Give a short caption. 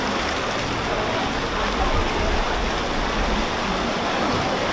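Fountain jets splashing into a shallow pool, a steady hiss of falling water.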